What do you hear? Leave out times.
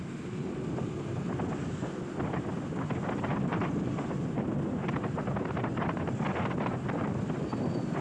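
Wind buffeting the microphone of a moving motorcycle, loud and gusty, over the hiss of tyres and spray on a wet road.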